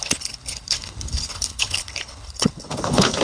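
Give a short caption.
A set of keys jangling.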